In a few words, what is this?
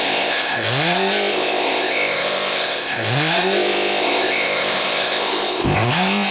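chainsaw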